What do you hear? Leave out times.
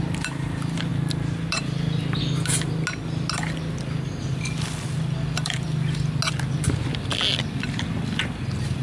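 Metal spoon stirring a wet sauce in a ceramic bowl, with frequent irregular sharp clinks as it knocks against the bowl, over a steady low hum.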